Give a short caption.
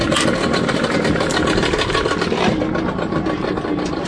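Small boat's engine idling steadily.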